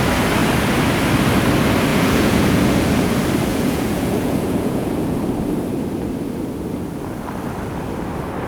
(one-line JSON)
{"title": "達仁鄉南田村, Taitung County - Sound of the waves", "date": "2014-09-05 14:43:00", "description": "Sound of the waves, The weather is very hot\nZoom H2n MS +XY", "latitude": "22.26", "longitude": "120.89", "altitude": "5", "timezone": "Asia/Taipei"}